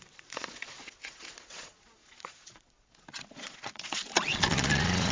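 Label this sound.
generator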